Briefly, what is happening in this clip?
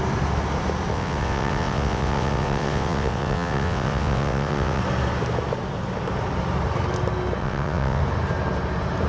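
The Mack E7 12-litre inline-six diesel of a 1998 Mack DM690S vacuum truck running steadily.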